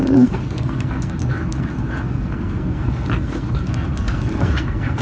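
Siberian husky's drawn-out vocal sound ending about half a second in, then quiet breathing and soft mouthing sounds as it gnaws playfully at a hand, with a short breathy puff near the end.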